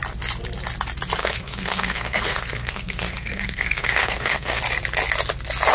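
Clear plastic wrapping crinkling and crackling irregularly as hands pull it open, with a denser burst of crinkling near the end.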